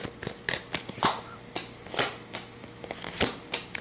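A deck of tarot cards being shuffled by hand and cards drawn off it: irregular soft flicks and riffles, with two sharper snaps about one and two seconds in.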